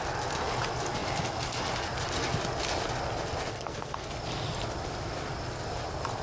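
Dun mare's hoofbeats as she walks under a rider on arena dirt, over a steady background hiss, with a few sharp clicks just before the middle and near the end.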